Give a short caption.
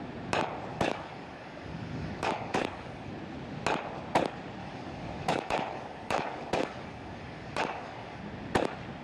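Phantom Fireworks Emerald City 200-gram, 16-shot repeater cake firing.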